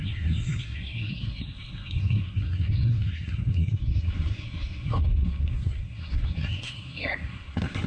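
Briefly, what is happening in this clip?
Wind buffeting the microphone in uneven gusts, with birds chirping and calling in the background.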